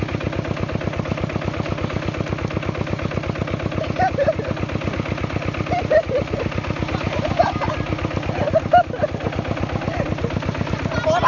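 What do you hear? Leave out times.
Kubota tractor's diesel engine running steadily under load through a muddy paddy field, its firing beats rapid and even.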